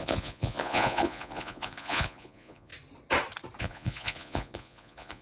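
Trading card packs being taken out of their cardboard box by hand. First there are a couple of seconds of dense crinkling and rustling, then a sharp click and a string of light taps and knocks as the packs are set down.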